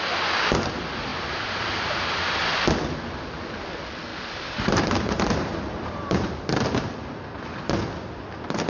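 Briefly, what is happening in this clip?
Aerial fireworks show.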